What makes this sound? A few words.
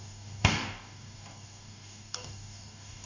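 spoon and pan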